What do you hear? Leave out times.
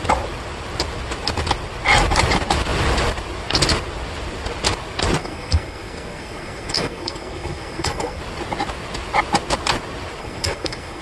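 Wooden jigsaw puzzle pieces clicking and tapping on a table as hands pick them up, slide them and set them down. The taps are light and irregular.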